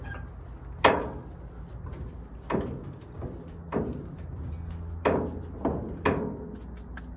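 The rusty hood of a 1957 Plymouth being unlatched and lifted: several irregular, sharp metal clunks from the hood and its hinges, the loudest about a second in.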